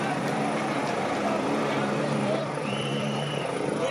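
A helicopter hovering close by, a steady drone, with people shouting over it.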